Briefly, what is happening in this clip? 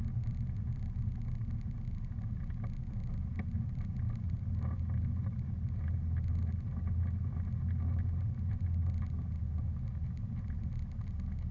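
Steady low rumble of wind and movement on a moving camera's microphone.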